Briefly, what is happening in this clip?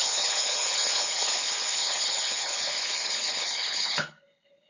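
Rinse water driven by CO2 pressure jets out of a beer keg coupler and splashes onto a tiled floor.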